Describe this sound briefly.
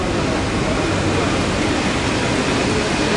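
Steady, even background noise of a large, nearly empty airport terminal, a low hum with no distinct events.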